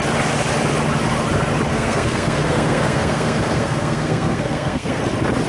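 A boat engine running steadily as a low drone, with wind buffeting the microphone and waves washing.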